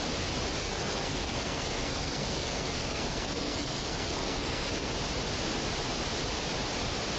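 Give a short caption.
Small stream cascading over mossy rocks into a pool: a steady, even rush of falling water that stays the same throughout.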